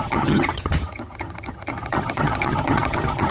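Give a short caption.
Ingeco 1 1/2 hp hit-and-miss engine running unloaded.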